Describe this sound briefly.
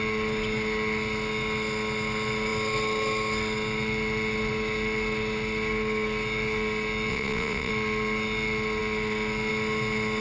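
Outboard motor of an inflatable boat running at steady cruising speed, a constant drone whose pitch does not change.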